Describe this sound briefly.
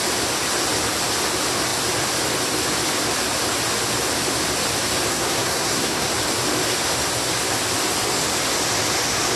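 Steady rush of a small waterfall and stream tumbling over rock.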